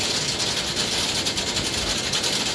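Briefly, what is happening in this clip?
Steel Curtain roller coaster train climbing its chain lift hill: a steady mechanical rumble with a rapid, even clacking of the anti-rollback ratchet.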